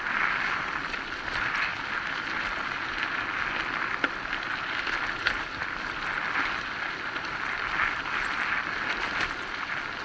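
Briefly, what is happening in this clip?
Electric bike riding over a dirt forest trail: a steady rushing ride noise with frequent small rattles and clicks from the bike as it runs over the bumpy ground.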